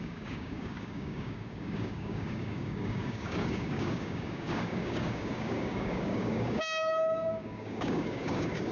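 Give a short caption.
East German-built EL2 electric locomotive sounding its single-tone horn.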